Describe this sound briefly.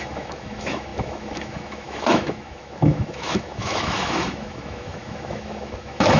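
Handling noise from the plastic casing of a Mondial Premium NPF-51 bread maker: a few sharp knocks and a brief scraping rub as hands move over and shift the machine.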